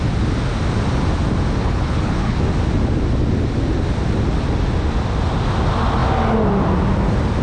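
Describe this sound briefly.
Steady wind noise buffeting the microphone over the low rumble of a vehicle on the move.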